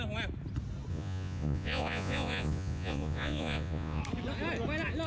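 Players calling and shouting on a soccer pitch, with a few sharp knocks of a soccer ball being kicked, over a low wind rumble on the microphone.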